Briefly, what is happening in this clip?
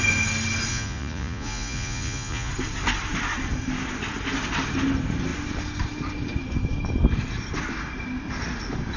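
ČD class 750.7 diesel locomotive pulling away and running past, its engine growing louder as it passes.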